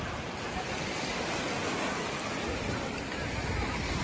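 Small river waves lapping and washing up onto a sandy bank, a steady splashing wash of water. Low wind rumble on the microphone builds near the end.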